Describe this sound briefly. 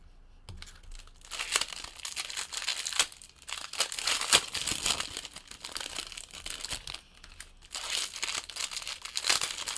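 Foil trading-card pack wrappers being torn open and crinkled by hand, pack after pack, in repeated bursts of crackling with short pauses between.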